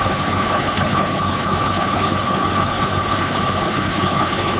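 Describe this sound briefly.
Belt-driven wheat thresher running steadily while threshing mustard, powered off the pulley of a New Holland Fiat 480 tractor whose diesel engine hums beneath it. A steady high whine sits over the machinery's even rushing noise.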